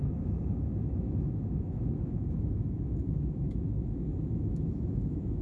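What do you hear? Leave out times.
Airbus A321-200 cabin noise while climbing out after takeoff: a steady, deep roar of the jet engines and rushing air, with a faint high-pitched tone held above it.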